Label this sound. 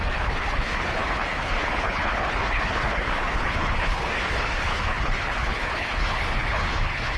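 jet airliner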